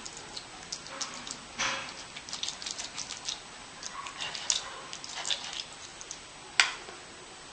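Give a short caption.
Scattered small clicks, taps and wet scrapes of a metal spoon scooping masala paste and spreading it into the cuts of a whole raw fish.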